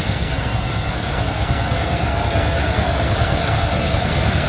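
Volkswagen bay-window bus's air-cooled flat-four engine running steadily at low revs as the bus rolls slowly past.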